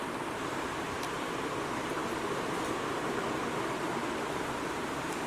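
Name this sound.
background noise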